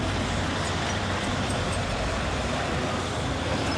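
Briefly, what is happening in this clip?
Heavy diesel engines of crawler excavators and a ten-wheel dump truck running at work, a steady low drone.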